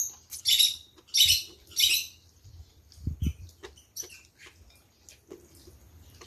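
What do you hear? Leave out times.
Eating curry laksa noodles: a run of short slurps of noodles and broth, a pause.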